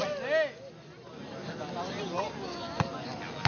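A volleyball being struck during a rally: one sharp hit about a quarter of half a second in, then two more sharp hits close together near the end, well under a second apart.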